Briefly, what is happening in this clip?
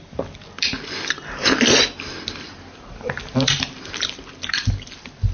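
Eating dhido with sisnu nettle soup by hand.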